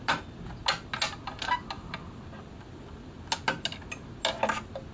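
Small sharp metallic clicks and taps at irregular intervals, about nine in all: a screwdriver and small steel parts knocking in the hook and bobbin area of a Singer 760 sewing machine as it is taken apart.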